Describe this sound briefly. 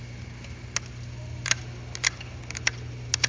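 Small metal chisel tapping and picking at rock around a fossil bone.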